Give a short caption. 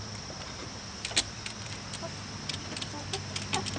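Hens clucking.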